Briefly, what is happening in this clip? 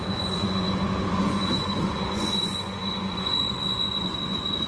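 Freight train rolling past with a thin, steady high wheel squeal.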